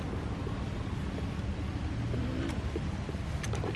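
Wind buffeting the microphone of a handheld camera carried outdoors, a steady low rumble, with a few faint clicks near the end.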